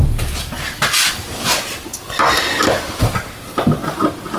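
Handling noise from a plunger-type limit switch and a screwdriver on a wooden bench: a dull knock at the start, then light clicks and taps about every half second as the screwdriver is set to the switch's cover screws.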